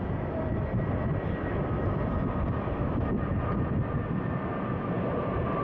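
Airbus A320-214's CFM56 jet engines running at low power as the airliner lands, a steady rushing sound with a faint high whine that grows slightly louder.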